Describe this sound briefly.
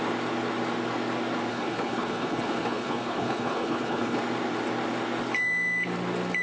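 Samsung microwave oven running with a steady hum as its timer counts down.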